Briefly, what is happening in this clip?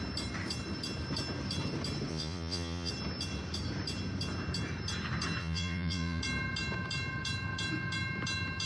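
Freight train of tank cars rolling past with a low rumble.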